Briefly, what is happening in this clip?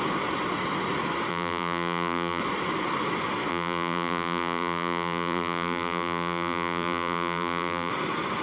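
Handheld gas blowtorch flame hissing steadily.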